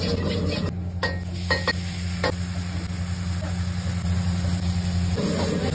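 Vegetables sizzling in a wok being stir-fried over a high-flame gas burner, over a steady low hum. A metal ladle clinks against the wok several times about one to two and a half seconds in.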